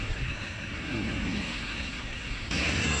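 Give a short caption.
Wind rushing over the microphone, with road rumble beneath it, during a fast downhill ride.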